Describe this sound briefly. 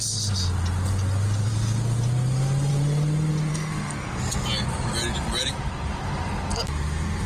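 Dodge Challenger SRT Hellcat Redeye's supercharged 6.2-litre V8 heard from inside the cabin while driving: the engine note dips.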